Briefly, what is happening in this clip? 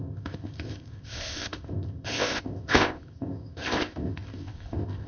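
Sharp knife blade slicing through sheets of paper in a sharpness test: a series of quick rasping cuts, about six strokes.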